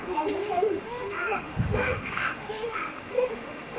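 Children's voices chattering and calling while playing in the background, with a short low thump about two seconds in.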